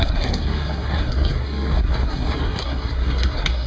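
Cabin noise inside a Ford Bronco crawling down a rough dirt trail: steady low engine and drivetrain rumble with road noise, and a few sharp knocks and rattles in the second half.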